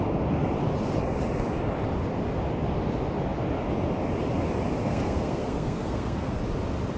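Rough sea surf breaking and washing against a rock breakwater, a steady rushing with wind buffeting the microphone. The sound drops out for a moment near the end.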